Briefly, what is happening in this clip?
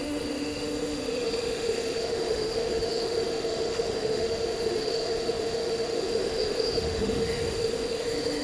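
RC model Liebherr 954 excavator running, its electric motors giving a steady whine, with a higher whine that rises and falls in pitch now and then.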